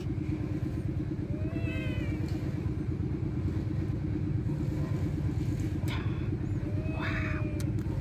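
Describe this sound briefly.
Kittens mewing, a string of short high calls that rise and fall in pitch, coming again and again, over a steady low rumble.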